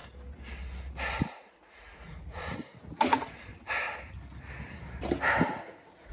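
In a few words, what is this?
breathing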